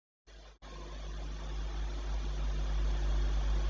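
The sound cuts out to dead silence for about half a second, then a steady rushing background noise with a low hum comes in. It swells steadily louder over the next three seconds. This is typical of the room and sound-system noise being turned up by automatic gain during a pause in the speech.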